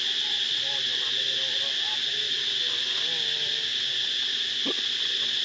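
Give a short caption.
A steady insect chorus: a continuous high-pitched drone that never lets up.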